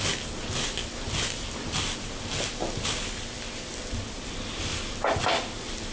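A comb scratching over a dry, dandruff-flaked scalp through short, tightly coiled hair, with a scratchy stroke about twice a second. About four and a half seconds in come two louder, sharper sounds in quick succession.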